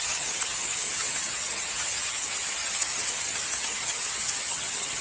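Steady rain falling on trees and leafy undergrowth: an even hiss with a few scattered drop ticks.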